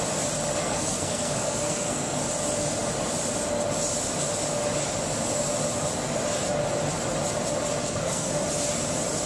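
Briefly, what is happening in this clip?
Four-head, two-gantry laser cutting machine running while cutting: a steady mechanical whir of the moving heads and gantries, with a faint high whine over it.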